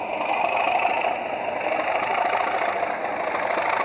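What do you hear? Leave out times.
Model-railway DCC sound decoder playing a Class 37 diesel's English Electric engine under power, the thrash of the engine beat with a turbocharger whine over it. It comes from the small onboard speaker of an OO-gauge Bachmann Class 37 model as it hauls its train past.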